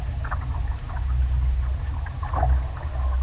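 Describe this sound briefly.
A sailboat under way in a breeze: a steady low rumble of wind on the microphone, with light irregular flapping and ticking sounds through it.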